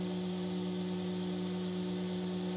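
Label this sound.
woodworking machine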